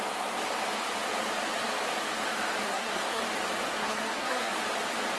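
Steady, even hiss of the recording's background noise, with no distinct sounds over it.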